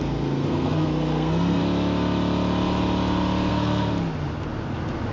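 7.0-litre LS7 V8 of a 1967 Chevy C-10 running hard under way, its note stepping up in pitch twice, holding steady, then dropping away about four seconds in.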